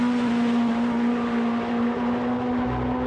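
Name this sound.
drag motorcycle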